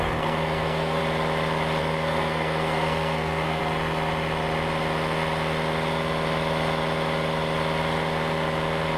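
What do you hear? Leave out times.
Powered paraglider's engine and propeller running steadily in flight, a constant drone with several steady tones.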